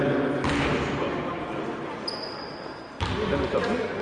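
Basketball bouncing on a gym floor in a large hall, with a short, steady, high-pitched tone about two seconds in.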